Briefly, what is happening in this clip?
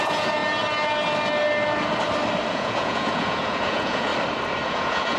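Passenger train coaches passing close at speed.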